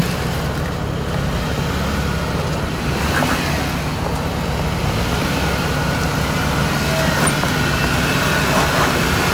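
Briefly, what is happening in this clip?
Jeep Wrangler JK Rubicon's V6 engine running steadily at low revs as it crawls up a rock climb, growing louder as it comes closer. A few faint knocks sound along the way.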